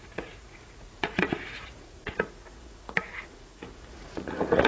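A flat spatula scraping and knocking against a plastic bucket as mixed two-part polyurethane foam is scraped out into a second bucket: scattered short knocks and scrapes, with a longer scrape about four and a half seconds in.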